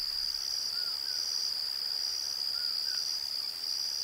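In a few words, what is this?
insects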